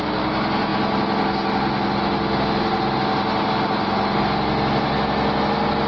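Engine of a Parca 854 loader running steadily as the machine drives, heard from its cab, with a slight rise and fall in pitch partway through.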